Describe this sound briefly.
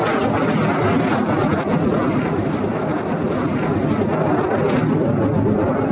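A stealth fighter jet flying overhead: loud, steady jet engine noise.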